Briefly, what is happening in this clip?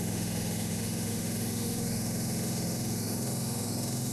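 Yanmar walk-behind hand tractor's single-cylinder diesel engine running steadily as it ploughs a wet rice paddy.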